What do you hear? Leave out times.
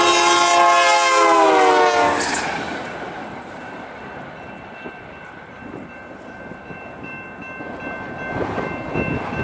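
A BNSF freight locomotive's air horn sounds the grade-crossing signal: two long blasts, a short one and a final long one that drops in pitch as the locomotive passes. Low rumble and wind noise run underneath.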